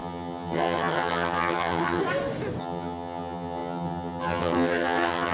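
A group of people laughing and chattering together, breaking out about half a second in, easing off in the middle and swelling again near the end, as a boy pulls a funny face.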